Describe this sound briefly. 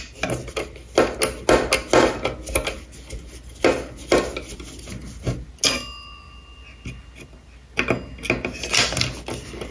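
Screwdriver and hands working screws out of a telephone's plastic base to free its metal bell: irregular clicks, scrapes and small knocks.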